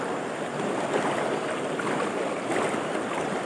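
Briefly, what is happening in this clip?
Fast, shallow river rushing over rocks and boulders in rapids.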